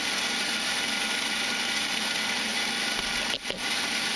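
Wellsaw 1118 horizontal band saw running steadily, its blade cutting through mild steel flat bar under coolant. The sound is smooth and even, with no hopping or squeal, the sign of a correct feed. A brief click comes about three and a half seconds in.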